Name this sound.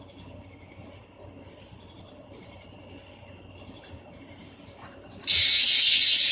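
cicada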